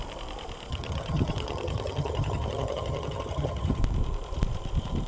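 Live steam SM32 Shay geared locomotive running, its exhaust beating in a rapid, even chuff, over an irregular low rumble.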